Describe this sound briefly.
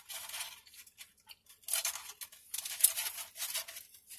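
Close-up rustling and crinkling of a fast-food paper wrapper as food is handled, mixed with crunchy eating noises. The sounds come in short bursts.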